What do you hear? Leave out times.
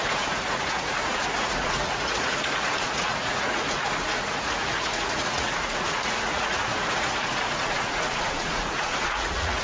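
Steady rain falling on a surface: a continuous dense hiss of drops with individual splatters ticking through it.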